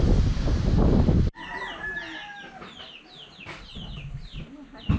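Loud wind buffeting the microphone, which cuts off suddenly about one and a half seconds in. A rooster crowing follows, with many short, falling chirps around it.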